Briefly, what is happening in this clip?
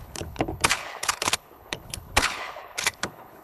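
Browning BPS pump-action shotgun firing slugs.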